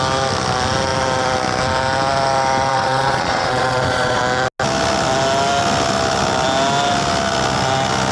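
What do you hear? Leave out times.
Two-stroke chainsaw running at full throttle while cutting through a mahogany log, its pitch dipping and recovering as the chain loads up in the wood.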